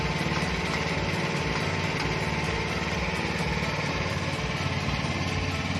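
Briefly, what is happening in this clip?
Matsumoto MLM158 RO riding lawn mower's petrol engine running steadily while the mower is driven.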